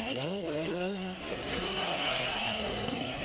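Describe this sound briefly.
Yamaha YZ125's 125 cc two-stroke single-cylinder engine, heard close up from on board, revving up and falling back again and again as the rider accelerates, shifts gear and rolls off the throttle.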